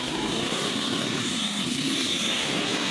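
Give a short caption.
Formula Offroad hill-climb buggy's engine revving hard and unevenly as it fights up a loose gravel slope, its pitch climbing and dropping again and again with the throttle.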